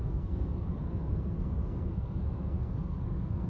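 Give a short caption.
Steady low rumble of road and engine noise inside a car's cabin at highway speed.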